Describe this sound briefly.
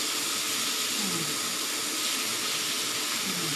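Chicken sizzling on a ridged grill pan over a portable gas stove.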